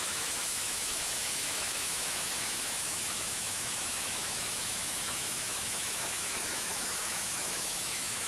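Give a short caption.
CNC gantry cutting torch cutting through thick steel plate: a loud, steady hiss of the cutting jet.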